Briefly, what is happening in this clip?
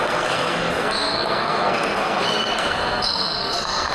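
Table tennis rallies in a large hall: the celluloid-type plastic ball clicking off bats and tables in quick sequences, with short high squeaks now and then, over background chatter.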